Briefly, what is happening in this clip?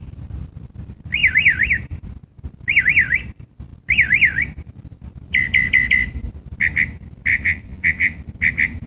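Songbird singing, which the uploader takes for a gray catbird.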